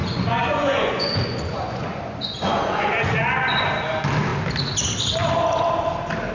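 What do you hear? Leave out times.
Live basketball play in a reverberant gym: players' voices calling out indistinctly, sneakers squeaking in short high chirps on the hardwood floor, and the ball bouncing.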